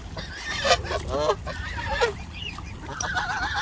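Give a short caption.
Canada geese honking.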